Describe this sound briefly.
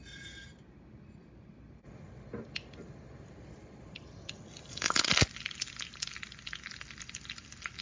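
Mustard seeds, sesame seeds, curry leaves and green chillies sizzling and crackling in hot oil in a small pan for a tadka.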